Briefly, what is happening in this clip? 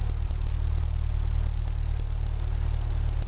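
Cessna 172's piston engine idling: a steady low drone that stays level and unchanged in pitch.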